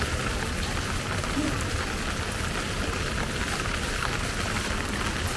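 Steady rain falling on wet pavement, with scattered faint drip ticks over a low rumble.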